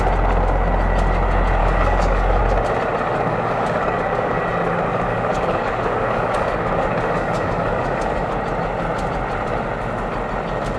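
A heavy Mi-8-type helicopter hovering with a water bucket slung beneath it, its turbines and rotor running in a steady dense noise with a thin whine on top. A deep low rumble drops away about two and a half seconds in.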